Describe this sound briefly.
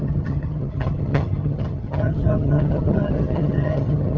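Passenger train running along the track: a steady rumble with a continuous clatter of wheels clicking over rail joints.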